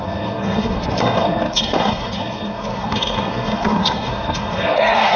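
A tennis ball struck back and forth by rackets in a short rally on a hard court: several sharp hits over a hushed stadium crowd. Near the end the crowd noise swells as the point ends.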